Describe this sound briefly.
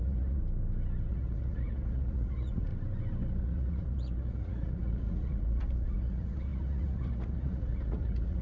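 Charter fishing boat's engine running steadily with a low drone, while the boat holds on a fishing spot.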